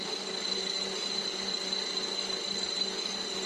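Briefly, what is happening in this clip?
PM-1022V metal lathe running steadily under a cut, turning down an aluminum wheel spacer: a steady high whine from the machine over the hiss of the tool in the aluminum.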